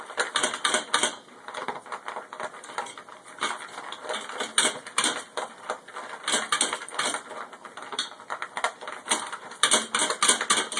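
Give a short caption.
A yellow Labrador eating dry food from a stainless steel bowl: fast, irregular crunching and clattering of the food against the metal bowl.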